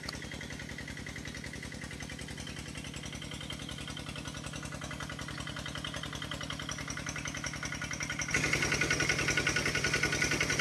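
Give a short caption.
Engine-driven irrigation water pump running steadily, with water gushing from its outlet pipe.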